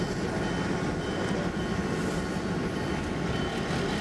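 EMD F7A diesel-electric locomotive with its 16-cylinder 567 two-stroke engine running steadily as it moves onto the turntable.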